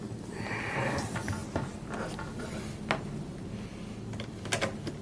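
Handling noise from a netbook being moved and set down on a wooden table: rubbing and scraping with a few light clicks and knocks, over a faint steady low hum.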